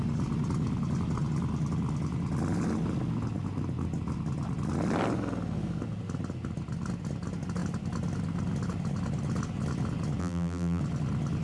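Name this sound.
car engine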